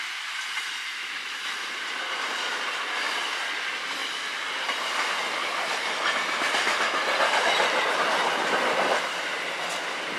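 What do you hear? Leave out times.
Wagons of a long container freight train rolling past close by: the steady noise of steel wheels on rail, with faint high ringing tones.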